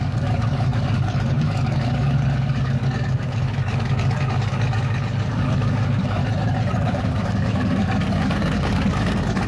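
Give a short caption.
1972 Chevrolet Chevelle SS's 8.2-litre 502 cid big-block V8 idling with a steady, deep exhaust rumble.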